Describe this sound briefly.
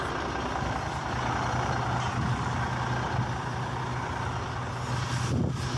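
Heavy truck's engine idling steadily, heard first from inside the cab.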